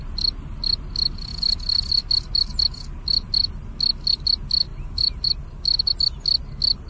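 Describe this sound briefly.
Field cricket chirping.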